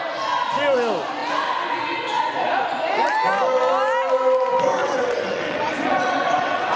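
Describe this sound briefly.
Live basketball game sound in a gym: sneakers squeaking in short sliding chirps on the hardwood floor, the ball dribbling, and players' voices calling out.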